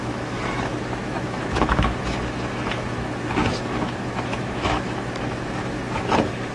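Leopard tortoise hatchlings crawling over driftwood and wood chips: light irregular clicks and scrapes of shells and claws, with about four louder knocks spread through, over a low steady hum.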